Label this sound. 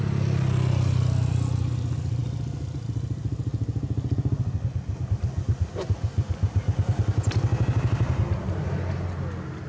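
motor vehicle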